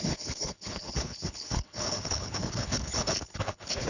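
Ultrasonic dental scaler working tartar off a dog's teeth: a steady high-pitched whine over irregular scraping and hissing noise.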